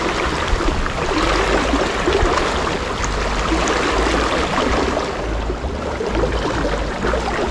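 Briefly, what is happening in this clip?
River current rippling and gurgling, a steady rush of flowing water with a low rumble underneath.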